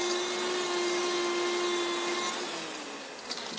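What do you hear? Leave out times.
Electric blender running steadily as it churns shallow-fried brown onions into a paste.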